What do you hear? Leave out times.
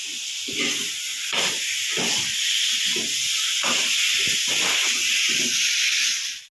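Chicken frying in oil and spices in a metal kadai on a gas stove: a steady sizzle.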